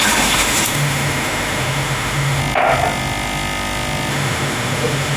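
Water poured from a glass jug into a pot of semolina halwa mixture, splashing for about the first second before the pour ends. A single short, sharp knock about three seconds in.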